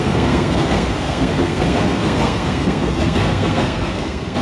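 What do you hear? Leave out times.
Keio new 5000 series electric train running along a station platform.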